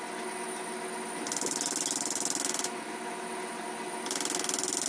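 Two bursts of rapid, even mechanical clicking, like a ratchet: one about a second and a half long, then a shorter one near the end, over a faint steady hum.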